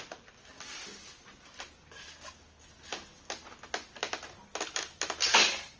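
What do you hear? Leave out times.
Foam wing of an RC glider being slid onto its metal spar and pushed against the fuselage until its latches engage: a run of irregular plastic clicks, foam rubs and knocks.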